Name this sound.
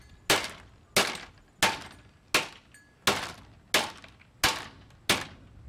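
plastic breaking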